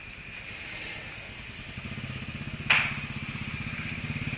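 Homemade electric-motor-driven roller stone crusher running, a steady whine over a low rhythmic drone that grows louder about two seconds in. A single sharp ringing knock near three seconds in is the loudest sound.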